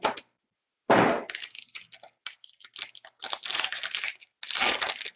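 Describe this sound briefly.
Clear plastic shrink wrap crackling and crinkling as it is pulled off a trading-card box, in irregular bursts.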